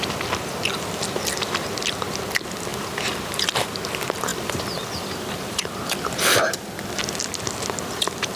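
Close-up chewing and biting of fresh wild honeycomb, with many small sticky clicks and crackles as the waxy comb is pulled apart by hand. A brief louder rustle comes about six and a half seconds in.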